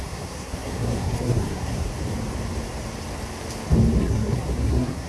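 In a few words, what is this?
thunder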